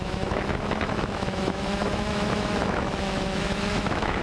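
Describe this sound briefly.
Wind rushing on a small camera's microphone, over a steady low hum.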